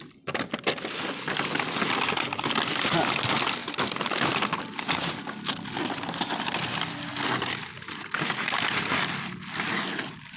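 Thin plastic carrier bag rustling and crinkling continuously as packaged plastic toys are pushed into it and the bag is handled.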